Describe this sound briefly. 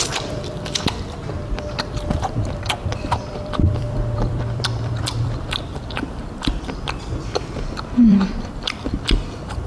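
Close-miked chewing and biting of a mouthful of rice, omelette and instant noodles, with many small sharp clicks.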